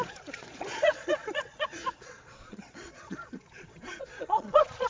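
People laughing in quick bursts of short ha-ha syllables as a man who fell overboard climbs back into the boat.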